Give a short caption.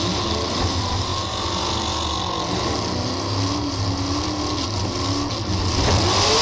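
V8 dirt-track race car engine running hard, its pitch rising and falling over and over as it revs up and backs off.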